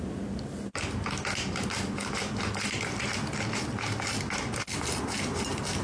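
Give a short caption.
Salt and pepper mills twisted over sliced steak.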